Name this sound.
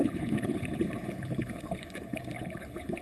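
scuba bubbles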